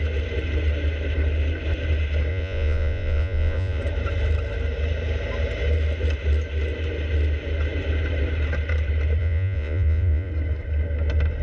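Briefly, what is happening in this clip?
Open-cockpit sports car running at speed, heard from the cockpit: a loud, steady rumble of engine and wind.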